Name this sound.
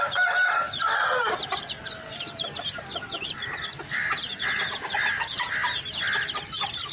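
rooster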